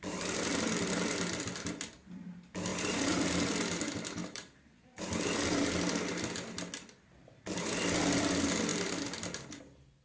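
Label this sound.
sewing machine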